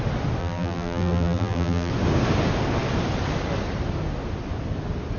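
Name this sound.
surf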